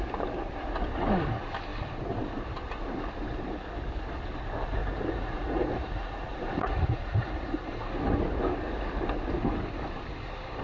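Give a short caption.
Water rushing and splashing along the hull of an RS600FF sailing dinghy as it sails at speed through choppy water, with wind rumbling on the microphone.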